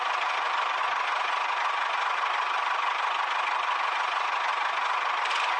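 Small motor of a homemade model tractor running steadily as it drives, an even whirring hum with a held tone in the middle and almost no bass.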